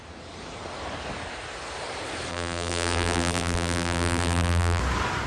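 Aircraft passing close overhead: its noise swells for several seconds with a strong low hum, peaks about four and a half seconds in, then fades, with a slight falling tone near the end.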